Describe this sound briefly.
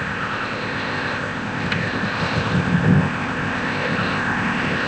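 100 hp 2SI AMW two-stroke engine and propeller of a RagWing Wood Stork light plane running on its takeoff runs.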